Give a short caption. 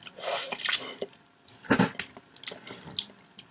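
A person biting and chewing on a fresh lemon wedge.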